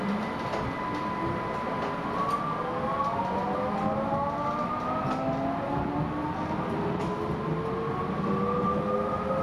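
Vienna U-Bahn Type V metro train pulling away from a station, heard from inside the car: a steady running rumble with the whine of the electric traction motors, several tones climbing together in pitch as the train accelerates.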